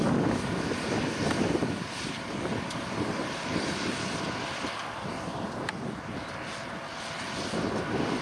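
New Holland T7030 tractor's six-cylinder diesel running steadily under load, pulling a Pöttinger loader wagon as it picks up a swath of cut grass for silage.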